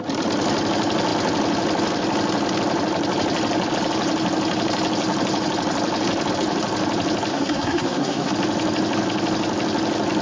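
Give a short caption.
Electric sewing machine stitching a buttonhole with its automatic buttonhole foot.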